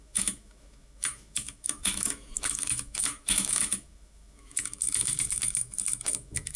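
Computer keyboard typing: scattered single keystrokes at first, a short pause near the middle, then a quick run of keys for about two seconds.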